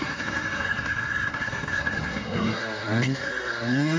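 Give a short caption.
Two-stroke clearing saw with a circular blade running near idle and revved up and down in short bursts as it cuts saplings and brush. The revs come in three groups.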